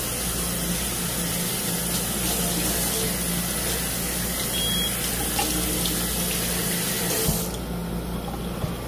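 Kitchen faucet running water onto a dish towel in a stainless steel sink, turned off about three-quarters of the way through.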